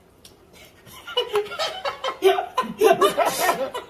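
Two men laughing together in short, choppy bursts, starting about a second in and dying away near the end.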